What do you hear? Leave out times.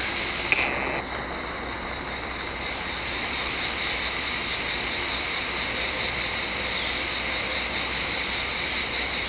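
A steady, high-pitched chorus of chirring insects.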